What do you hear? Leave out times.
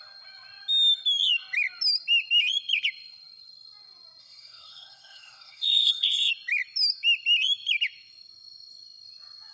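Oriental magpie-robin (kacer) singing.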